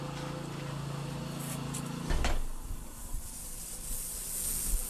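A steady low machine hum, then about two seconds in a loud, uneven hiss of water spraying from lawn irrigation sprinklers as a zone runs.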